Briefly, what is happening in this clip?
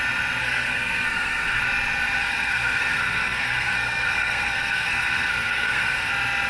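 MiniScribe 2012 MFM hard drive spinning with a steady high whine from its noisy spindle bearings.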